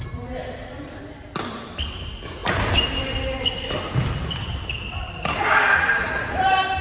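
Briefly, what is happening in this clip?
Badminton rallies in a large, echoing gymnasium: repeated sharp cracks of rackets hitting shuttlecocks from several courts, with short high squeaks of indoor court shoes on the wooden floor and voices in the background.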